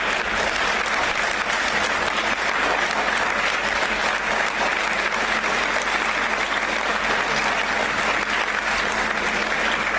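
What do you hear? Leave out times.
Many people applauding steadily: sustained clapping that keeps an even level throughout.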